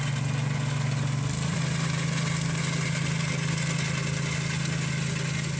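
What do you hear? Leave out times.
Rapid Spezial single-axle walk-behind tractor mowing hay with its front sickle-bar mower.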